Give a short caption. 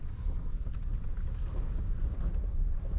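Inside the cab of a Toyota Tundra pickup driving slowly on a gravel forest road: a steady low rumble of engine and tyres, with a few light clicks.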